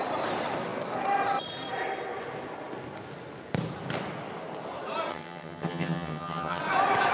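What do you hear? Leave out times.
Indoor futsal play in an echoing sports hall: players' shoes squeaking on the court floor.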